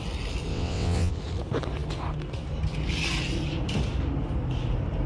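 Handling noise from a phone being moved over a wooden floor: rustling swells near the start and again around three and a half seconds in, with two light clicks about one and a half seconds in over a low steady hum.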